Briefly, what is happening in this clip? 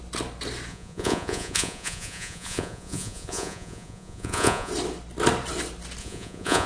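Scissors cutting through sheets of pattern paper: a run of short snips with paper rustling as it is turned and held.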